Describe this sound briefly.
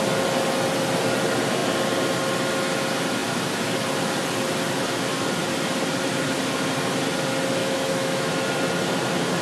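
Steady hum and hiss of a powered-on, idle Makino A82M horizontal machining center, with a faint steady whine.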